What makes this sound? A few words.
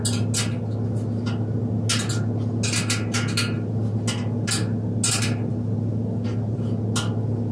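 metal cart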